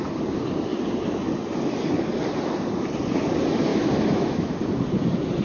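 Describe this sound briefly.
Small surf washing onto a sandy beach, with strong wind rumbling on the microphone.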